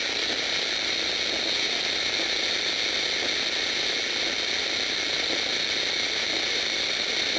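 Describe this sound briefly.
Lego Technic Power Functions electric motor whirring through a plastic gear train as it lowers the crane truck's outrigger leg.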